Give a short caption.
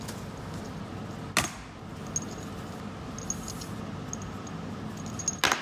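Revolver metal knuckle roller clicking and clinking as it is walked across the fingers.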